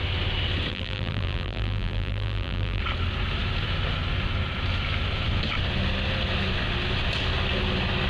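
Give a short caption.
Off-road SUV's engine running as it crawls through deep mud toward the listener and passes close by, growing steadily louder, with tyres hissing and splashing through the muddy ruts and a few sharp clicks along the way.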